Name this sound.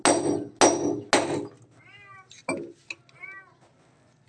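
hammer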